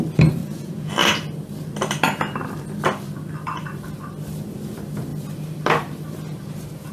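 Metal spoon clinking and knocking as walnut filling is spread over rolled-out dough: a handful of sharp clinks, the loudest in the first second and a half, with lighter ones after.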